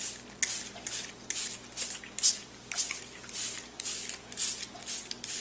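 Plastic trigger spray bottle spritzing beet juice over a vinyl doily laid on paper: a quick run of short hissing sprays, about two a second.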